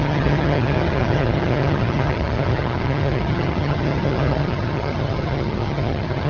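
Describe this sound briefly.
Rough sea surf breaking over offshore rocks: a loud, steady rush of crashing waves, with wind buffeting the microphone in a low rumble.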